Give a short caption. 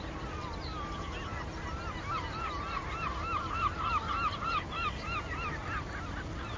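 A flock of geese honking and calling.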